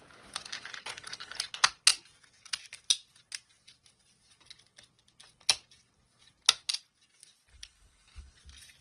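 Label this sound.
computer mouse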